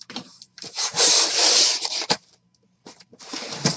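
Packing tape on a cardboard shipping case being split open, a long loud scratchy rip for about a second and a half, followed by cardboard flaps scraping and rustling as the case is opened.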